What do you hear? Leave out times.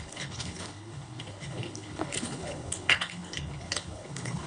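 Cat eating a chick: irregular wet smacking and small clicks as it chews, through a faint steady hum.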